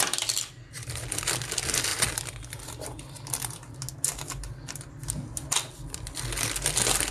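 Small clear plastic accessory bags crinkling and rustling as they are handled, in many short, irregular crackles.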